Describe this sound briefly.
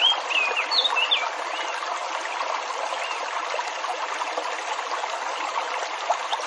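Small songbirds chirping and twittering in repeated short phrases over a steady outdoor background hiss.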